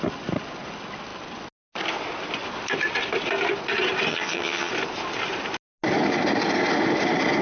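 Multi-fuel camping stove being lit and primed: light metal clinks and taps as the stove and its windscreen are handled, then a steady rushing of the burning flame near the end.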